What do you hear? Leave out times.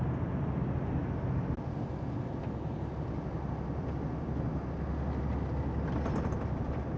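Interior of a semi-truck cab at highway speed on a wet road: a steady diesel engine drone with tyre and road noise.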